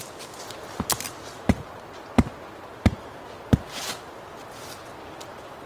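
A run of sharp chopping strikes, the strongest four evenly spaced about two-thirds of a second apart, ending a little after three and a half seconds in.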